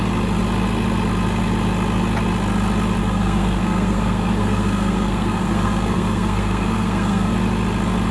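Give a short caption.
Diesel engine of a JCB 3DX Eco backhoe loader running steadily while its backhoe arm digs a trench, with a few faint knocks.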